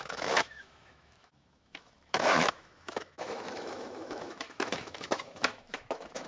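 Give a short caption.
Skateboard wheels rolling over asphalt and concrete, broken by many sharp cracks of tail pops, board slaps and landings.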